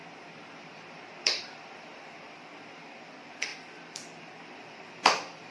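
Sharp hand contacts from sign language, as the hands strike together or against the body: four quick slaps, the faintest about two thirds in and the loudest near the end, over a low steady hiss.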